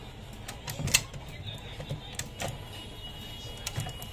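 Scattered clicks and knocks of plastic and metal parts inside an opened HP LaserJet CP1025 color laser printer as a screwdriver and fingers pry and handle them, the loudest knock about a second in.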